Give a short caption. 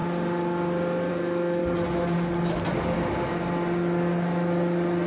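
Hydraulic scrap metal baler's power unit running with a steady hum, its pitch holding throughout.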